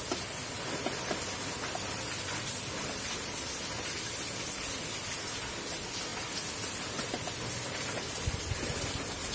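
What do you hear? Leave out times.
Steady rain falling on garden foliage and puddled ground, a continuous even hiss. A few brief low rumbles come through now and then.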